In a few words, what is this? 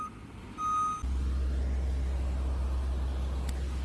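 reversing alarm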